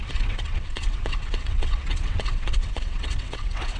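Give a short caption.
Harness horse's shod hooves clip-clopping on a paved lane in a quick, even rhythm as it jogs in front of a training cart, over a steady low rumble.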